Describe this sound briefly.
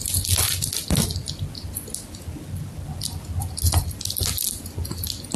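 Phone handling noise, faint: fingers tapping and brushing a smartphone close to its microphone, heard as scattered clicks and crackles over near silence.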